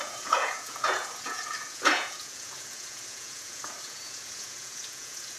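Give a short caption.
Tomato-and-onion base frying in a pan with a steady sizzle.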